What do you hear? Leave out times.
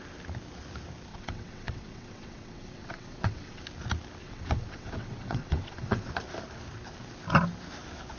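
Scattered small clicks, taps and scrapes as a snap-off utility knife trims the cloth covering of an ultralight's fuselage around a bracket opening and the metal bracket is handled.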